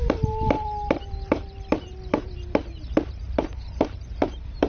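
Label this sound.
wood knocking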